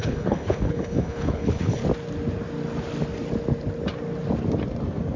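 Wind buffeting the microphone and choppy lake water slapping and rushing along the hull of a small sailboat under sail, an O'Day 19. A steady hum runs underneath for most of it.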